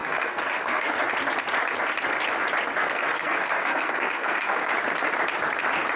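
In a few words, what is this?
applause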